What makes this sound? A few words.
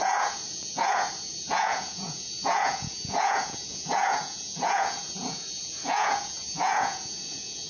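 dog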